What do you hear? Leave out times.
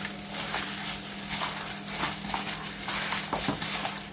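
Gloved hand mixing chunks of raw pork neck in a wet marinade in a plastic bowl: soft wet squishing of the meat with crinkling of the thin plastic glove and small irregular clicks.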